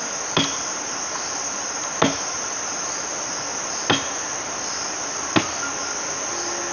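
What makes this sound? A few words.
machete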